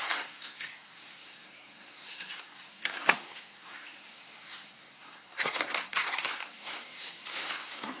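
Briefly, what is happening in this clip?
Clattering and clicking of small hard objects being handled.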